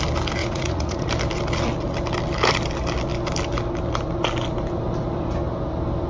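Foil wrapper of a Topps Chrome baseball card pack being torn open and crinkled by hand: an irregular run of crackles, the loudest about two and a half seconds in, dying away after about five seconds.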